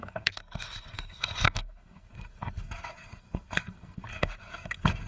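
Close rustling, scraping and clicking of a riding jacket being rummaged through by hand, its fabric and zip rubbing near the microphone. There is a denser stretch of scraping about half a second in that stops suddenly.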